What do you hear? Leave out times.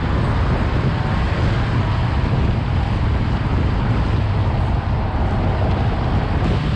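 Exhaust of a stage-1 tuned VW Golf 7 1.4 TSI turbo four-cylinder, heard at the tailpipe while driving. It is loud.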